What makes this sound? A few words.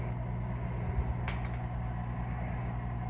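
aquarium pump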